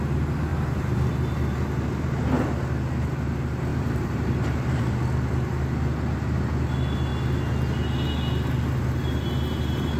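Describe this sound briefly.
Diesel engine of a heavy crawler construction machine running steadily, a low even drone.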